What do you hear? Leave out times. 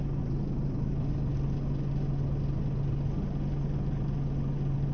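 Scania OmniCity city bus's engine heard from inside the bus, idling steadily.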